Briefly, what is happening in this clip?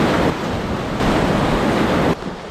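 Whitewater rapids rushing loudly and steadily, with wind buffeting the microphone. The level jumps up and down abruptly a few times.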